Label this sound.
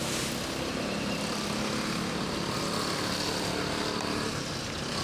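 ambient noise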